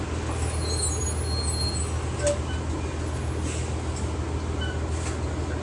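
Inside a 1999 Nova Bus RTS city bus on the move: a steady low engine drone under road and body noise. Faint, brief high squeaks come about a second in, and a short sharp click about two and a half seconds in.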